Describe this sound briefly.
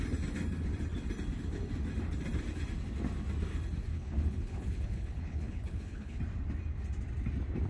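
Ballast train's open-top hopper cars rolling slowly past with a steady low rumble of wheels on rail.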